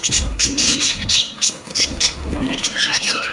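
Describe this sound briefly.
A flock of budgerigars chirping and warbling, many quick, overlapping calls at once.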